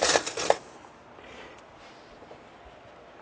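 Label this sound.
utensils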